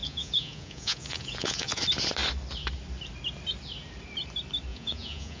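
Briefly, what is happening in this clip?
Small birds chirping, short high calls repeated over and over, over a low steady rumble.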